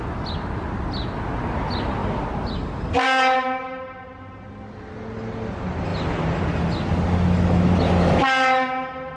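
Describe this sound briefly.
Leslie S-25 fire horns sounding two long test blasts. Each blast cuts off abruptly.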